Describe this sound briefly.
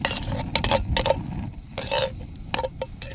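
Metal spoon scraping and tapping inside a tin soup can, a quick run of clinking strokes with a ringing note as the soup is scooped out into a pot.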